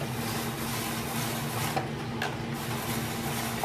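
Hand-cranked spiralizer cutting a zucchini into noodle strands: a steady mechanical sound of the crank turning and the blade cutting, with a few light clicks.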